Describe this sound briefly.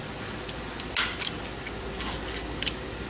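Irregular sharp clicks and taps of a flat metal prying tool working around the edge of a 1st-generation iPod Nano's metal case as it is prised open, with handling of the player between them.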